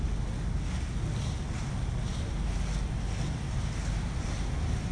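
Steady wind noise buffeting the microphone over the low rumble of a river tour boat under way.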